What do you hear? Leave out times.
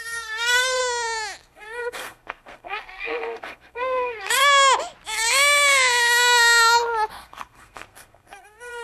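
A baby crying in a string of rising-and-falling cries with short gasps between them.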